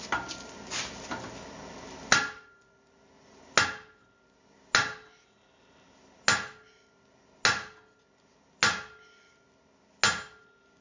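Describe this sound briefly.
Hammer blows on a glowing hot hook held over the horn of an anvil, bending it, with the anvil ringing after each blow.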